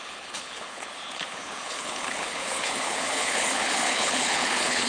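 Eastern Railway EMU local train running past on the tracks, its rumble and wheel-on-rail noise growing louder as it comes close, with a few sharp clicks in the first second or so.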